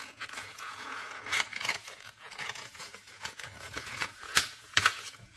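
Hard plastic blister packaging of a precision hobby knife being handled and opened: crinkling and scraping, with two sharp clicks near the end.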